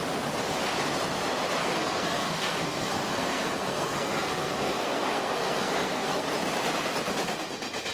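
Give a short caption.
A twelve-car JR 583 series electric multiple unit passes at speed: a steady rumble of wheels with clickety-clack over the rail joints.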